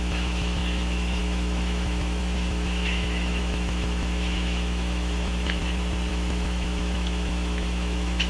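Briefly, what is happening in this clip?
Steady electrical mains hum throughout, with a few faint short smacking sounds from a small dog licking a sticky mix of peanut butter and marshmallow cream off a plate.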